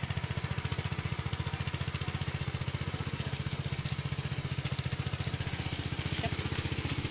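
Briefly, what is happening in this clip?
Small engine of a motorized hauling cart running steadily while it carries a heavy load of oil palm fruit bunches.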